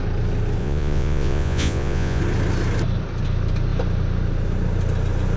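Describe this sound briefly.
Farm tractor engine running steadily close to the microphone while it tows a mole plough through a grass field.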